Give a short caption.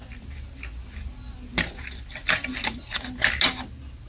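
A few sharp clicks and knocks of small plastic and metal parts being worked loose and handled inside an opened Xbox One X, as its front board is freed from its ribbon connector and lifted out.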